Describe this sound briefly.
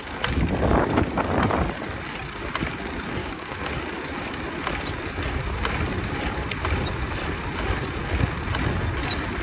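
A bicycle riding along a paved street, heard from a camera on its handlebars: a steady low wind rumble on the microphone and tyre noise, with scattered short clicks and knocks.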